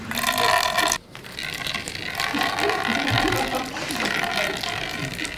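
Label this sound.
water pouring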